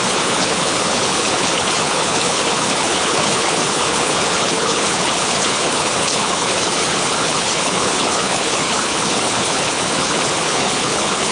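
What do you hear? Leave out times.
Steady rain falling, an even hiss that does not let up.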